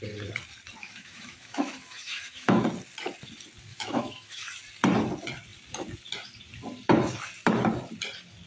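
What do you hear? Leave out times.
Ribs and vegetables sizzling in a frying pan, with chopsticks stirring and knocking against the pan in irregular strokes.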